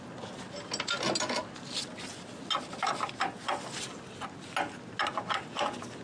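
Wrench tightening the nut that holds the timer brush on a Ford Model T camshaft: a series of sharp metal clicks in small irregular clusters as the wrench is repositioned and turned.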